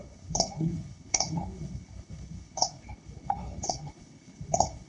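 About half a dozen faint, irregularly spaced clicks from computer keys or a mouse, over near silence.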